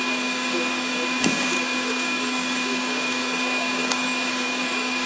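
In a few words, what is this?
electrical hum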